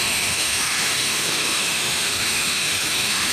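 Steady, even hiss of outdoor background noise, with an unsteady rumble low down and no distinct events.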